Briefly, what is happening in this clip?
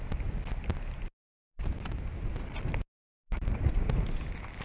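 Wind rumbling on an outdoor camera microphone, with rustling and sharp little knocks of branches as a climber moves around the eagle nest.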